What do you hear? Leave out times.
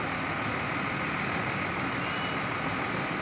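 Intercity coaches' diesel engines running steadily at low speed as they manoeuvre through a bus station yard.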